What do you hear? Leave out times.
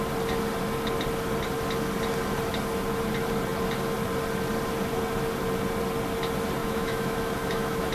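Steady hum and hiss with a constant mid-pitched tone, dotted with faint, irregular small ticks.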